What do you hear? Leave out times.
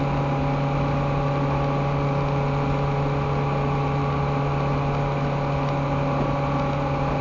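Loud, steady drone of running industrial machinery: a constant low hum with several steady higher tones above it, unchanging throughout.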